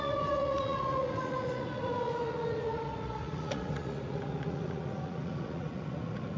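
Fire engine siren winding down, its pitch falling slowly and steadily over several seconds, over the low rumble of the engine and traffic. A single sharp click about three and a half seconds in.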